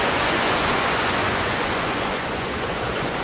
Small pier, Wave
Zoom H6 +Rode NT4